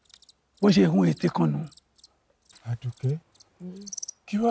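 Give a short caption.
A man's voice speaking dialogue in several short phrases separated by brief pauses.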